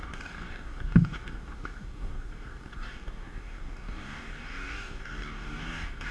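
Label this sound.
motorcycle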